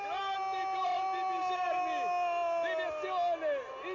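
A football commentator's long shouted goal cry, one high held note lasting nearly four seconds and dropping in pitch at the end, over a cheering crowd with other shouts.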